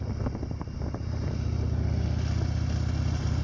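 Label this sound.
motorcycle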